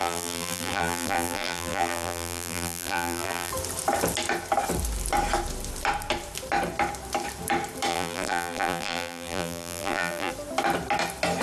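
Wooden spatula stirring cashews and raisins frying in ghee in a nonstick pan: a steady run of knocks and scrapes against the pan, two to three a second, over a light sizzle.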